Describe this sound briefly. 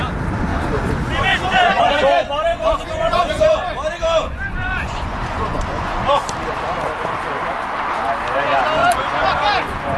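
Voices shouting and calling across a football pitch during play.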